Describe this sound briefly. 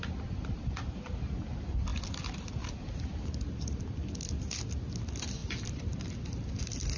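Plastic wrapper of an individually wrapped Lotus Biscoff biscuit crinkling and tearing as it is opened by hand, in irregular crackly bursts over a low steady rumble.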